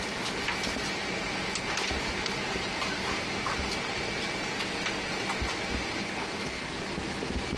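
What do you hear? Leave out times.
Steady rush of cabin ventilation air in a Boeing 747-8 economy cabin during boarding, with a faint steady whine in it. Scattered close clicks, knocks and rustles of handling run through it.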